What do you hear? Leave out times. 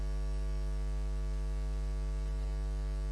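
Steady, unchanging electrical mains hum, low and buzzy, with no other sound over it.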